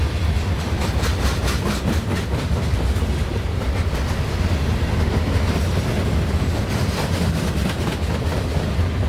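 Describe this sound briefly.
Freight train cars, steel-coil cars and tall open-top cars, rolling past close by: a steady rumble of wheels on rail with rapid clickety-clack of wheels crossing rail joints.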